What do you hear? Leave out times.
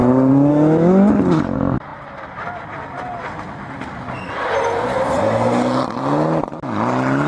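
Rally cars taking a hairpin at speed: engines revving hard, the pitch climbing and dropping again and again through gear changes and braking. Tyres and loose gravel scrabble as the cars slide through the corner, cutting the inside and throwing up dust.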